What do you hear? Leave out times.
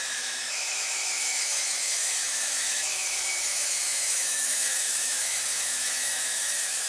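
DeWalt miter saw's motor whining up to speed and cutting through wood.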